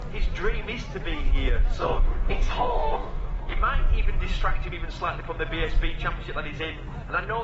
Silverstone Circuit, Towcester, UK - british motorcycle grand prix 2022 ... moto two ...
british motorcycle grand prix 2022 ... moto two free practice two ... zoom h4n pro integral mics ... on mini tripod ...